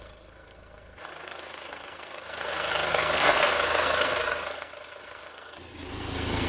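Car tyre rolling slowly onto small round candies on concrete, the tyre noise rising and falling about two and a half to three and a half seconds in, with the car's engine running low underneath. Near the end the engine hum grows again as the car creeps forward.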